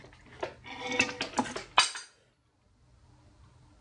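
Clattering and clinking of small hard parts being handled, with a sharp click about two seconds in. Then the sound cuts off abruptly, leaving only faint room tone.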